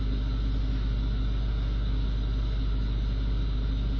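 Steady low hum, with a few faint steady tones over it, running evenly without change.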